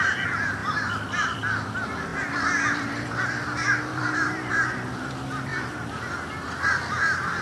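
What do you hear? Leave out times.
A large flock of birds calling all at once, a dense and continuous din of chattering calls that the birds keep up the whole time: the birds are going crazy.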